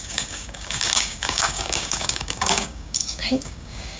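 Plastic blind-pack wrapping crinkling and rustling in irregular bursts, with a few tearing sounds, as the pack is opened by hand.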